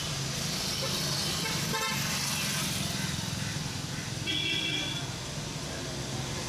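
A road vehicle's engine running steadily with a low rumble. Short horn toots sound about one and a half seconds in and again about four and a half seconds in.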